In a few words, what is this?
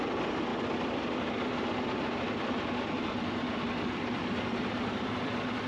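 truck engine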